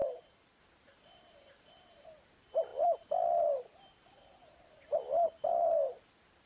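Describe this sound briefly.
Spotted dove (Streptopelia chinensis) cooing.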